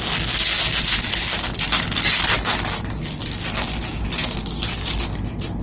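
A foil trading-card pack wrapper, a 2012 Panini Golden Age baseball card pack, being torn open and crinkled by hand: a dense crackle of foil that dies down about halfway through.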